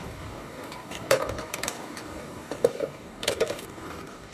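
Hard shellfish bait handled in a plastic bucket of water, giving several sharp clacks and cracks over a steady rushing background of surf and wind.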